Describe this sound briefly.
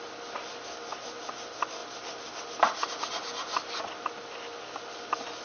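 Serrated knife sawing through a rolled log of cookie dough.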